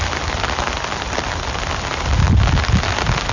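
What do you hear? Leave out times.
Steady hiss of rain falling, with low rumbles and thumps close to the microphone now and then.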